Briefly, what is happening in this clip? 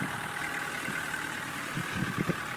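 Land Rover 90's engine running as it pulls a plough.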